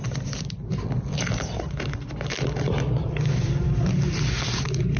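Thin plastic phone sleeve crinkling and rustling as hands work a smartphone out of it. One sharp snap comes about two and a half seconds in, then a denser rustle.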